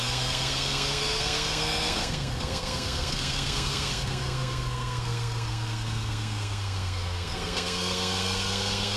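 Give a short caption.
Yamaha Tracer 900's inline three-cylinder engine heard from the bike itself.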